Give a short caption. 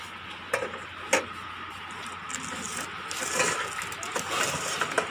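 Steel and plastic kitchenware being handled on a shop shelf: a few scattered knocks and light clatter over a steady background hum.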